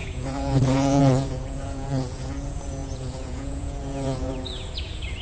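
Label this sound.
fly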